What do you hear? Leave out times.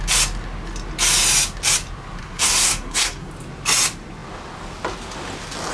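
Aerosol can of brake cleaner hissing in about eleven short and longer spurts onto drum brake shoes to wash off oil residue.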